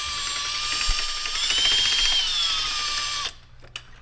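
Cordless drill running a long left-hand (reverse-twist) drill bit into a broken steering-box mounting bolt to back it out. The motor whine gets louder about a second in, rises briefly in pitch, then stops abruptly about three and a half seconds in.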